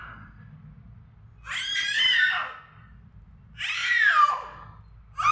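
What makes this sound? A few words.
baby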